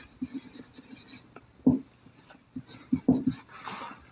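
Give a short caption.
Marker pen writing on a whiteboard: faint scratchy strokes broken by short, light taps of the tip against the board.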